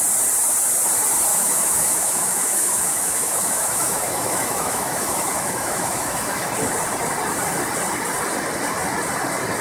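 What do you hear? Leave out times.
Heavy storm rain and fast-running floodwater, a loud, steady rush of water with no let-up.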